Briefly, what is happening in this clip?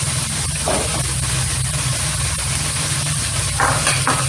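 Blended chili spice paste sizzling as it fries in oil in a non-stick wok, stirred with a wooden spatula.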